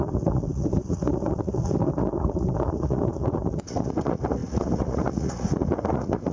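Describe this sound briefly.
Wind buffeting the microphone, a loud steady rumble.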